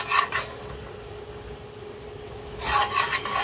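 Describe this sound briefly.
A metal spoon stirring and scraping thick chicken tikka masala sauce in an aluminium frying pan, in three spells of stirring. Between and after them come runs of sharp clicks of the spoon against the pan, with a steady faint hum underneath.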